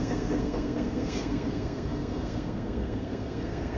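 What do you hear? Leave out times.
Double-stack intermodal well cars of a Norfolk Southern freight train rolling past: a steady rumble of steel wheels on rail.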